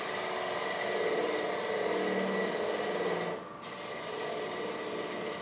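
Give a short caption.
A wood lathe spinning a wooden canteen body while a tool cuts or scrapes at it, a loud steady scraping hiss over the machine's hum.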